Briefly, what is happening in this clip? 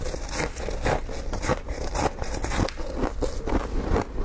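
Close-miked crunching and crackling of shaved ice: gloved hands scooping and squeezing it in the tray, and bites and chewing of packed ice, a dense run of crisp crunches.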